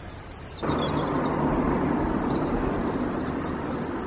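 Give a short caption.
Small woodland birds chirping and calling.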